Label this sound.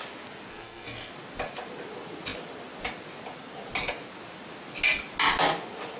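screwdriver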